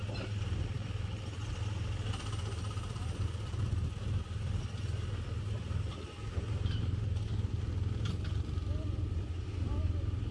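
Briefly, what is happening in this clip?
Small gasoline engine of a Tomorrowland Speedway ride car running steadily, a low droning hum that holds at one pitch as the car drives along the track.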